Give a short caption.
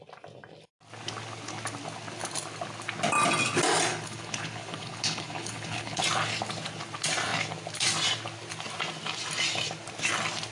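A spoon stirring thick, bubbling oats in a cooking pan, scraping and clinking against the pan at irregular intervals.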